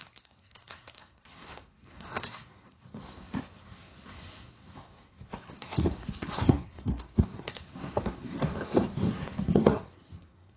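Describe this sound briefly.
Clear plastic packaging bags crinkling and rustling as wrapped vacuum cleaner accessories are handled and unpacked. The crinkling comes in irregular bursts.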